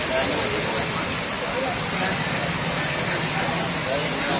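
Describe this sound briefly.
Busy street-food stall ambience: indistinct voices over steady road-traffic noise.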